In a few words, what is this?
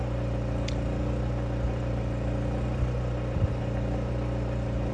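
engine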